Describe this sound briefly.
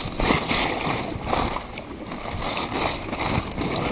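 Water sloshing and splashing around a floating sifter basket, with pebbles clicking and rattling on its plastic mesh as they are picked through by hand.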